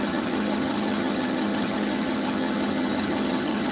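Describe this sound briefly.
Cat D4C bulldozer's diesel engine running steadily.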